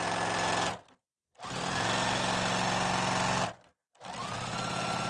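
Juki TL-2010Q sewing machine stitching with a walking foot in three short runs. It runs about a second, stops, runs about two seconds, stops again, then starts once more, speeding up at the start of each run.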